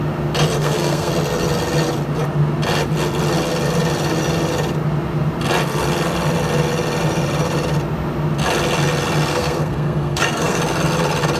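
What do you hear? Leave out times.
Turncrafter mini wood lathe running steadily while a hand-held turning tool cuts a spinning wooden handle blank.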